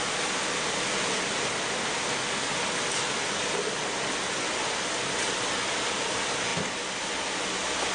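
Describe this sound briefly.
A big fan blowing hard, a loud steady rushing noise of moving air and wind on the microphone.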